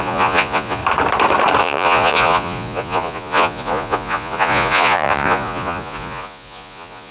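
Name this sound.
branches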